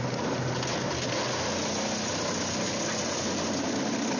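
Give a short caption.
Morbark 40/36 whole-tree chipper's diesel engine running loud and steady.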